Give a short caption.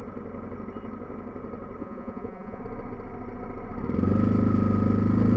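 Single-cylinder motorcycle engine running steadily at low revs.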